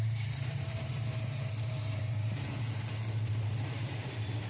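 EMD WDP-4 diesel locomotive (16-cylinder two-stroke 710 engine) running through a station at speed, a steady low engine drone over a loud rush of wheel and rail noise as its passenger coaches follow.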